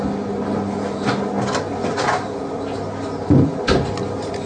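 Potato being handled in a bowl while being peeled: a few light scrapes, then two sharp knocks about three and three and a half seconds in, over a steady low hum.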